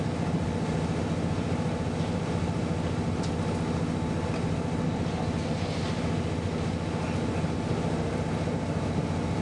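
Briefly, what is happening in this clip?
Cabin sound inside a moving JR KiHa 40 series diesel railcar: the diesel engine runs with a steady low hum over continuous wheel and rail noise, with a few brief high-pitched squeaks along the way.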